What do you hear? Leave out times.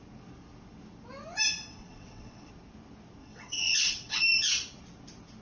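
Alexandrine parakeets calling: two short rising calls.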